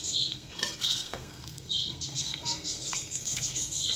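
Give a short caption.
A spatula stirs and scrapes chicken pieces around an aluminium pot with repeated scraping strokes and a few light knocks on the metal. The chicken sizzles in its oil and masala over medium heat.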